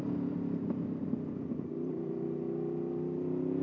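Honda VFR800's V4 engine, fitted with an aftermarket exhaust, running steadily, then from about halfway its revs climb steadily as the motorcycle accelerates.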